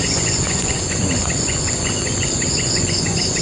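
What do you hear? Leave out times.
Insects chirring steadily.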